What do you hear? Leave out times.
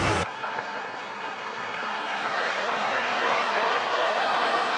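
Small Black Sea waves lapping and washing up onto a sandy shore.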